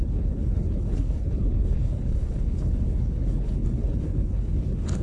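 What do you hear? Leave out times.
Wind buffeting the action-camera microphone: a loud, steady low rumble. Faint clicks and handling knocks sound over it.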